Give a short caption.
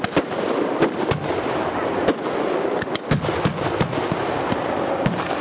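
Pyrotechnics going off.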